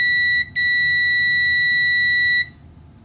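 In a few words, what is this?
meter beeper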